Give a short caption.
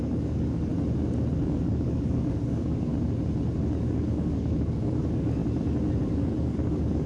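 Steady cabin noise inside a Boeing 737-700 airliner, its CFM56-7B engines and airflow making a deep, even rumble that does not change.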